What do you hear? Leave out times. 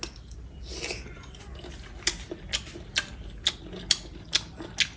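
Someone eating cooked snails.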